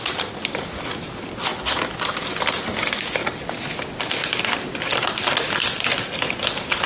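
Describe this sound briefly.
A sheet of kraft paper being folded and creased by hand: irregular crinkling and crackling, with frequent sharp snaps as folds are pressed in.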